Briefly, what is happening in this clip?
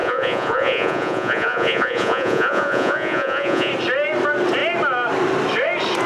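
Several voices talking at once in a grandstand crowd, with a steady rumble of race-car engines underneath.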